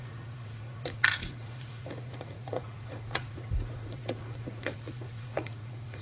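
A dozen or so small, irregular clicks and taps as a hand screwdriver works the screws out of the metal cover of a spa's CLEARRAY UV purifier box, with one dull thump a little before the middle, over a steady low hum.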